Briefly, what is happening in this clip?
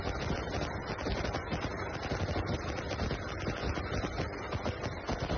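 Helicopter rotor and engine running, heard close-up from the open cabin door during a winch hoist, with the fast, steady beat of the rotor blades over a rush of noise.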